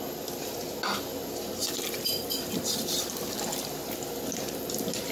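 A silicone spatula stirring diced chayote in an aluminium pot with a little water, soft stirring and faint ticks, with one sharp knock against the pot about a second in.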